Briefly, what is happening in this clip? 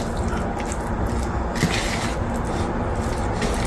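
Metal fork stirring a hot breakfast bowl of scrambled egg, potato and sausage in a plastic tray: faint soft squishing with a few light clicks of the fork against the bowl.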